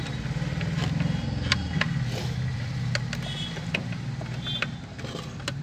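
Small metal clicks and scrapes of a screwdriver working loose the nut that holds the front switch of an electric clothes iron, the sharpest click about one and a half seconds in, over a steady low engine-like hum.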